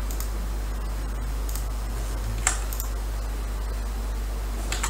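A handful of light computer-mouse clicks, spaced about a second apart, over a steady low electrical hum.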